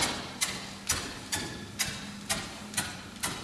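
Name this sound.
clicking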